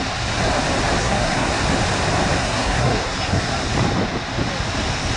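A FlowRider surf simulator's sheet of pumped water rushing steadily up its ramp, a loud continuous rush with a low rumble underneath.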